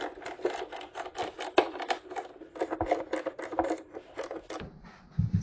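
Quick, irregular clicking and light rattling of small hardware being worked loose by hand from a motorcycle saddlebag lid and liner, about five or six clicks a second. It stops abruptly about four and a half seconds in, giving way to fainter handling noise and one soft thump.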